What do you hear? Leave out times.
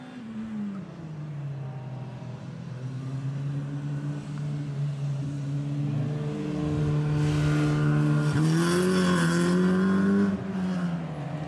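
Racing car engines running hard at a track, their pitch rising and falling as they rev, shift and sweep past.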